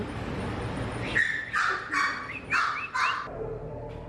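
A dog barking about five times in quick succession, starting about a second in, the last barks rising in pitch at their ends.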